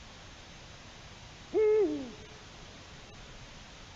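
Eurasian eagle-owl giving a single low hoot about two seconds in, held level and then dropping in pitch at the end.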